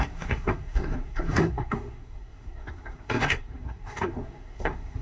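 A string of irregular wooden knocks and clunks, with a quieter gap a little past one and a half seconds in.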